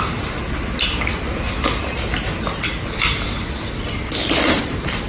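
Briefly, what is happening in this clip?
Close-up mouth sounds of someone eating skewered prawns in sauce: quiet wet chewing and biting.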